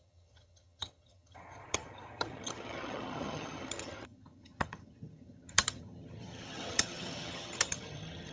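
Light, sharp plastic clicks and taps with rustling handling noise, from an Advan smartphone's plastic case and midframe being taken apart by hand.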